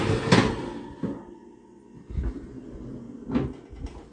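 Metal clatter of an oven rack and foil-lined baking tray being slid back into the oven, then a few lighter knocks as the oven door is handled. The loudest clatter is in the first second.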